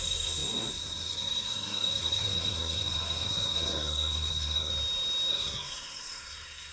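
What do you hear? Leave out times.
Power drill with a hole saw cutting through the aluminium front wing of a Series III Land Rover.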